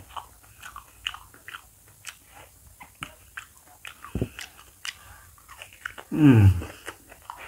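Close mouth sounds of a man eating ripe honey jackfruit: soft, irregular wet chewing smacks and clicks, with one short falling hum from his voice about six and a half seconds in.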